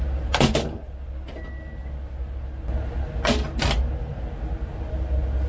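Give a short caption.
Kitchen stovetop cooking sounds.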